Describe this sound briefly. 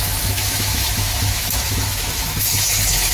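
Soya chunk and besan batter pakoras deep-frying in hot oil in a kadhai: a steady sizzle with many small crackling pops.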